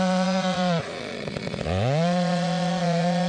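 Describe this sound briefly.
Gas chainsaw cutting into the base of a dead fir trunk.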